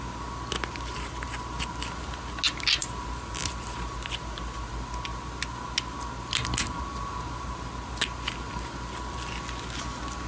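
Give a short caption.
Small plastic bottles and a container being handled over a bowl of slime: a few scattered clicks of caps.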